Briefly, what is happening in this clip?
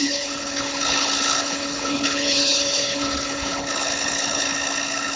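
Rotary tool serving as the spindle of a homemade CNC engraver switched on.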